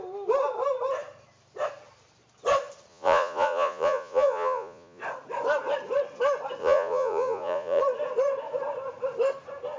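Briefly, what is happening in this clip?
An animal calling.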